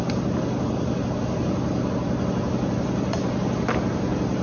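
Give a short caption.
Steady low hum of room tone, with a few faint taps.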